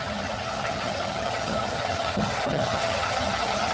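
Mixed vegetables sautéing in oil in a steel pressure cooker: a steady soft sizzle, with two light knocks a little past halfway.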